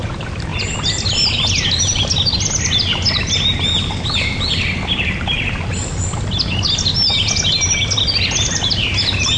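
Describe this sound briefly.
Yellow-throated bunting singing.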